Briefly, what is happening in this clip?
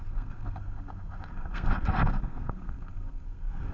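A dog barking and whining at intervals.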